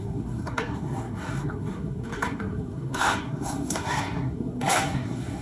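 A matchbox handled and slid open, then a match struck against the box twice with short scratchy strikes, about two and a half and four and a half seconds in, the second the louder.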